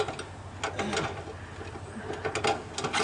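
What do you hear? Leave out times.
Hand work on a roof gutter at the eaves: irregular clicks, knocks and scrapes of tools and fittings against the gutter.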